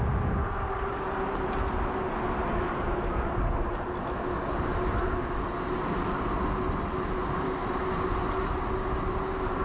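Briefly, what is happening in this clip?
E-bike riding at steady speed: a steady whine holds one pitch over a low rumble of wind and road noise.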